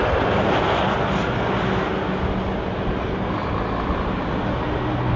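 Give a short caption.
Scania heavy trucks' diesel engines running as the lorries drive past.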